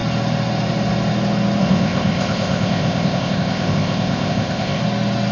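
Emeril Lagasse air fryer oven running in rotisserie mode: a steady hum from its convection fan and rotisserie motor.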